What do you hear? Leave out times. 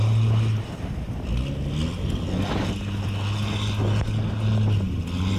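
Boat engine running.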